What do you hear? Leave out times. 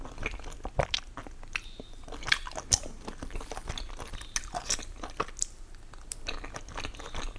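Close-miked chewing of sticky glutinous rice cake: a steady stream of wet mouth clicks and smacks.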